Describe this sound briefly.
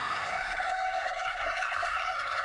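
Peterbilt fire engine's siren sounding very loud.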